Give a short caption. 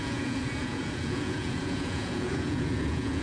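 Loaded freight train of steel coal cars rolling past close by: a loud, steady noise of steel wheels running on the rails.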